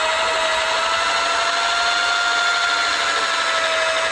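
Corded electric rotary polisher with a soft foam pad running against a painted boat hull, its motor giving a steady whine that rises and falls slightly in pitch as the pad is worked along the surface.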